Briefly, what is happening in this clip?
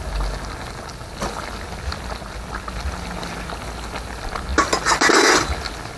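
Fish gravy bubbling in a metal pot, with a metal spoon clinking and scraping against the pot as the sauce is ladled over the fish.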